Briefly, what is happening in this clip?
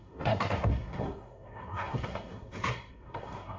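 Kitchen handling noises: a series of knocks and clatters of cookware being moved and set down.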